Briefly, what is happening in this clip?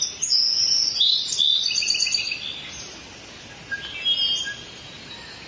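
Woodland birdsong: scattered high chirps and short trills from several birds over a steady faint hiss.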